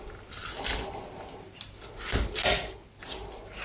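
Knife carving a roast pheasant on a wooden board: short slicing strokes through the crisp skin and breast meat, with two sharp clicks in quick succession a little past halfway.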